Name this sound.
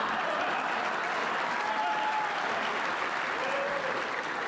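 applause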